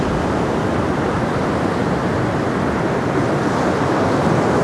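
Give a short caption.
Steady sound of sea surf and wind.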